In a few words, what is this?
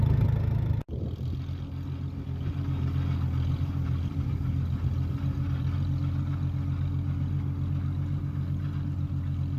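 tractor engine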